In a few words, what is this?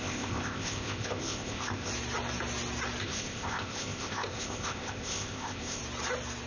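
fuel filter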